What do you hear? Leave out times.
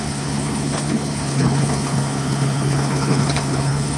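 Diesel engine of a JCB 3DX backhoe loader running steadily while its backhoe digs sand.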